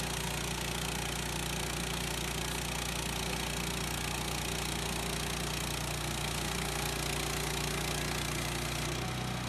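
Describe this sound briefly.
Woodland Mills portable bandsaw mill running, its gas engine driving the band blade through a log with a steady high hiss of cutting.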